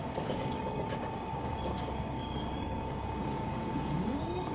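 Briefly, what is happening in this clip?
Caterpillar C9 ACERT diesel engine of a Neoplan AN459 articulated bus running steadily, heard from the rear seats inside the bus.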